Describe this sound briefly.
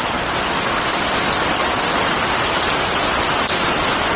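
Steady rain falling, with many sharp individual drop ticks over a dense hiss.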